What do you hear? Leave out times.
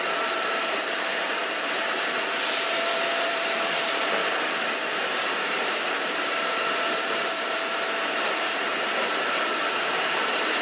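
Vacuum cleaner running steadily with a steady whine, sucking up broken windshield glass from the empty windshield frame.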